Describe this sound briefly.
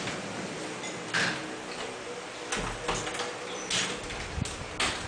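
Clicks and knocks of a front door's lock and latch being worked and the door opened, with a wheeled suitcase being handled and rolled over a tile floor.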